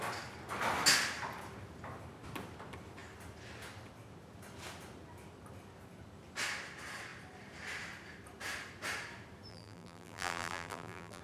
sound nature of a scraggy scaffolding, a few stories high. on top of it a makeshift roof made of random wooden and random boards. due to strong wind the whole roof bounces, rattles and bangs against the pipes of the scaffolding. also sounds of a nearby restaurant.
Lisbon, Portugal, 26 September 2013